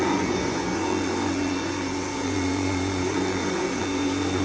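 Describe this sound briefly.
Dyson V7 cordless stick vacuum running steadily with its motorized brush head on carpet.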